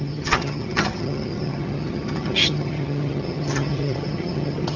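A caged Javan pied starling (jalak suren), reacting fiercely to a hand at the wire mesh, makes about five short, sharp, harsh sounds spread over the few seconds. A steady low hum runs underneath.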